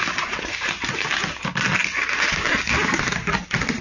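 Inflated latex modelling balloon rubbing and crinkling against itself and the fingers as it is twisted into a small ball bubble, a continuous rubbery crackle with many little clicks.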